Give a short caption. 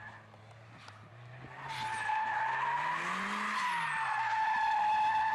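Drift cars sliding through a corner: engines revving hard up and down while the rear tyres squeal in long, wavering screeches. It breaks off briefly a few times as one slide ends and the next begins.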